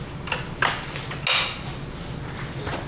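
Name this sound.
stroller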